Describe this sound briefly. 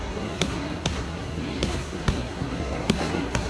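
Boxing gloves punching a leather heavy bag in a rapid combination.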